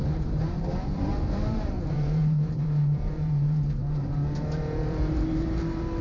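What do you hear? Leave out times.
Rally car's engine, heard from inside the cabin, pulling hard along a gravel stage. Its pitch climbs and drops back repeatedly as the driver shifts gears and lifts off, over a steady rumble of tyres on gravel.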